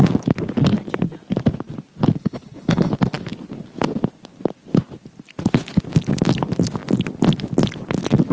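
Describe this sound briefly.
Teeth and lips nibbling right on a wired earphone's inline microphone, giving close, irregular crackles, clicks and low rumbles.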